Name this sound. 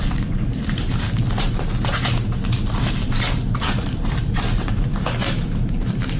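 card wrapper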